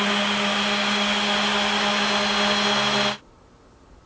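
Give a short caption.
Festool ETS 125 random orbital sander running steadily as it sands the face of a wooden raised-panel door, a constant motor hum over a hissing scrub of the pad on the wood.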